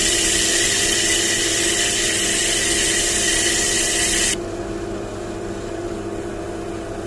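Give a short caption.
Wood lathe running with sandpaper held against the spinning wooden bowl: a loud steady hiss over the motor's hum, sanding the surface smooth.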